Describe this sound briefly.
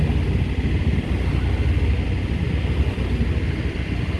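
A fishing boat's engine running steadily underway: a continuous low rumble.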